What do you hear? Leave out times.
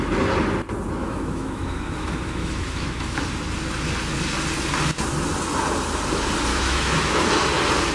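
A crawler crane's engine runs steadily during wrecking-ball demolition of a concrete building, with rubble crashing down at times.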